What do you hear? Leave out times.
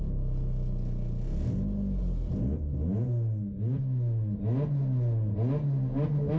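Peugeot 206 RC Group A rally car's four-cylinder engine heard from inside the cabin, revved up and down repeatedly while the car waits to start.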